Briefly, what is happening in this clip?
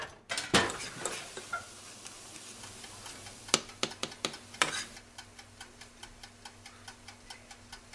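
Kitchen clatter of breakfast being made.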